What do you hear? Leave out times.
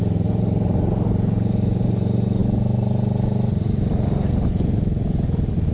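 Kawasaki Vulcan 500's parallel-twin engine running through fishtail exhaust tips fitted with homemade silencers, heard from the saddle while riding at low speed. The note holds steady.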